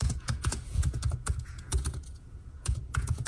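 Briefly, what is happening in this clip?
Typing on a MacBook Air laptop keyboard: quick runs of key clicks broken by short pauses.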